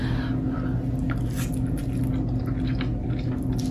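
A person slurping and chewing a mouthful of noodles, with short, scattered wet mouth sounds over a steady low hum.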